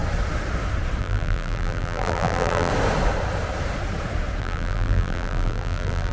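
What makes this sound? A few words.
ocean waves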